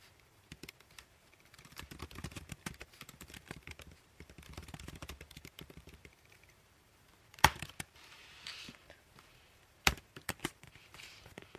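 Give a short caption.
Typing on a computer keyboard.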